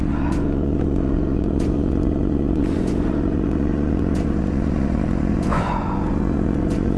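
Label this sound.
motorcycle engine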